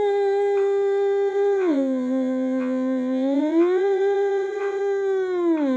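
A woman humming one long unbroken sliding scale with her lips closed. She holds a note, glides smoothly down to a lower one about one and a half seconds in, slides back up about two seconds later, and glides down again near the end. Faint ticks come about every two seconds.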